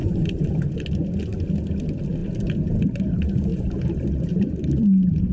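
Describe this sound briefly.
Underwater sound picked up through a camera housing.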